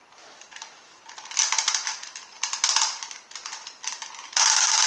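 Clockwork toy frog being wound: short bursts of fast ratchet clicks as the knob is twisted. About four and a half seconds in, a louder, continuous fast ticking starts, the clockwork motor running.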